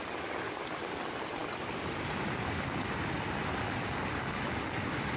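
Steady rain falling, with shallow water running over the rock slabs at the top of a waterfall.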